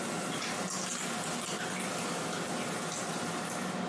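Wet clay squelching faintly under the hands on a spinning electric pottery wheel as a ball of clay is first rounded and centered, with a few soft wet clicks in the first two seconds over a low steady hum.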